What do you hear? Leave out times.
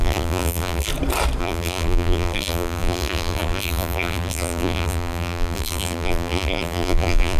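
Close-miked biting and chewing of a crispy lemon pepper chicken wing dipped in ranch.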